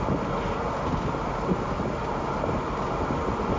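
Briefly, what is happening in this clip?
Inside the cabin of a 1964 Mercedes 220 Sb driving along at a steady pace: its straight-six engine runs under a steady rush of tyre and road noise, with small knocks and rattles from the body.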